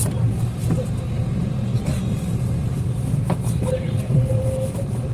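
A knife cutting limes on a cutting board, with two sharp knocks of the blade against the board, one about three seconds in and one at the very end, over a steady low hum of background noise.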